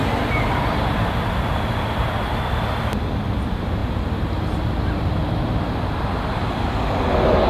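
Steady outdoor background noise, a low rumble with hiss; the hiss drops off suddenly about three seconds in.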